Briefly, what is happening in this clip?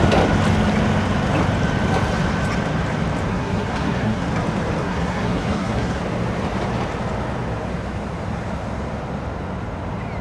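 Freight train of refrigerated boxcars rolling on the rails, with a steady low engine drone under the rumble of the wheels.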